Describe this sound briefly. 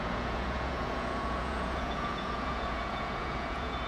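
Tka7 rail truck's diesel engine running as the track vehicle drives off along the rails, its sound fading steadily as it moves away.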